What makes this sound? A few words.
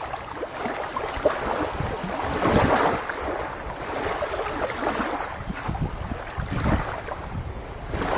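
waves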